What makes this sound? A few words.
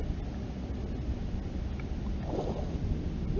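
wind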